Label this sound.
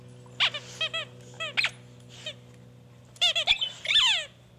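squeaky toy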